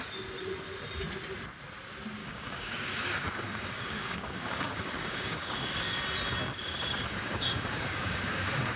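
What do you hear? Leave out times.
Town street traffic heard from a moving two-wheeler: a steady mix of engine and road noise.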